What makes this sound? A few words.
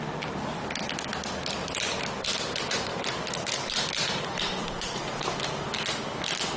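plastic packaging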